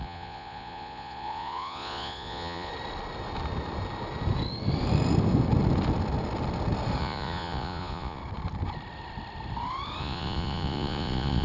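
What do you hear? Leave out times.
Whine of an Axial Exo RC buggy's Tekin 4600 kV four-pole brushless motor, heard from on the car. It rises in pitch as the car speeds up and falls as it slows, several times, over the rushing noise of its tyres on pavement and gravel.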